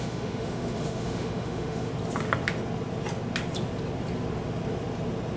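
A metal spoon turning marinated raw chicken pieces in a plastic bowl: soft wet squishing with a few scattered light clicks of the spoon against the bowl, over a steady low hum.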